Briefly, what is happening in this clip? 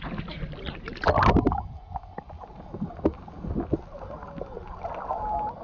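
Sea water splashing and sloshing against an action camera at the surface.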